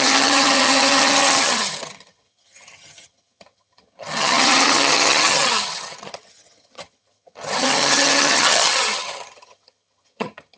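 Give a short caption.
Toastmaster electric fillet knife running in three bursts as it cuts through a walleye fillet, the motor whining up to speed and winding down each time.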